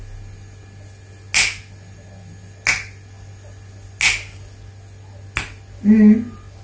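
Four sharp finger snaps, evenly spaced about a second and a half apart, followed by a brief vocal sound.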